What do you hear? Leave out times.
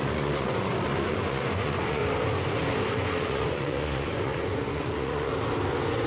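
Dirt late model race cars' V8 engines running hard around the dirt track, several cars together.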